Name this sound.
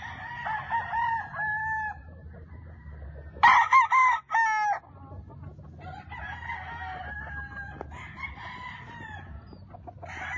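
rooster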